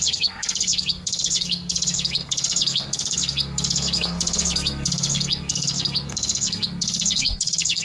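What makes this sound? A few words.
prinia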